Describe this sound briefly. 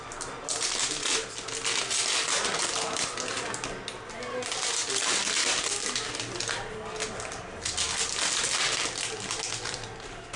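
Plastic shrink wrap and foil trading-card pack wrappers crinkling and tearing as a Panini Prizm football blaster box is unwrapped and its packs ripped open. A few light clicks come first.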